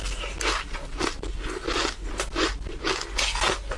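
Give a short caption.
Close-miked biting and chewing of frozen crispy ice chunks: a continuous run of crisp, crackling crunches, one bite after another.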